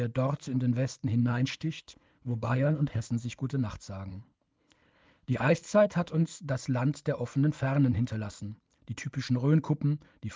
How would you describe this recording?
Produktion: Deutschlandradio Kultur/Norddeutscher Rundfunk 2009